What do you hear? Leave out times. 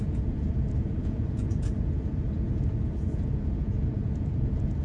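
Airbus A350-1000's Rolls-Royce Trent XWB engines running at low taxi power, heard from inside the cabin as a steady low rumble with a steady hum over it.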